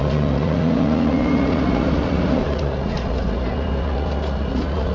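Cummins LTA10 turbodiesel of a Dennis Dragon double-decker bus, heard from on board while it drives, pulling with a steady drone that drops in pitch about two and a half seconds in.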